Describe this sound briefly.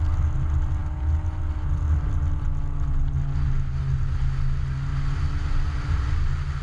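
A car's engine running hard and revving, its note climbing and dropping several times as the car slides sideways across snow-covered ice, over a heavy low rumble. It is picked up by a camera mounted on the outside of the car.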